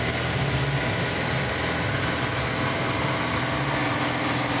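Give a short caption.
Farm tractor's diesel engine working hard under full load as it drags a weight-transfer pulling sled, running steadily and loudly.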